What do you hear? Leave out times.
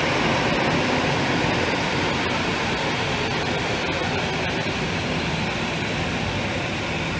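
Jet airliner engines: a steady rushing roar with a faint high whine.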